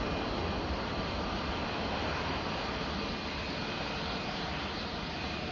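Embraer KC-390's twin IAE V2500 turbofan engines during the landing and runway roll-out: a steady jet rumble with a faint high whine, easing slowly in loudness.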